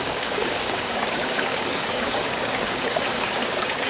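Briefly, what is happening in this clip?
A small stream flowing with a steady murmur.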